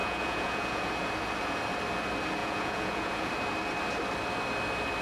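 Tschudin HTG-310 universal cylindrical grinder running steadily, an even hum and hiss with a thin high whine, while the wheelhead holds at the end of its automatic plunge feed (the timed sparkout dwell) before retracting on its own.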